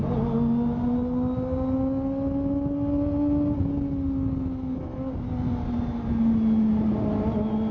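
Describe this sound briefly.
Kawasaki Ninja ZX-25R's 249 cc inline-four engine screaming at high revs under way. Its note drifts slowly up and down.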